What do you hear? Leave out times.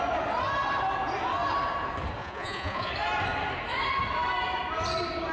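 A basketball bouncing on a hardwood gym floor during a game, amid overlapping voices of players and spectators. Everything echoes in the large hall.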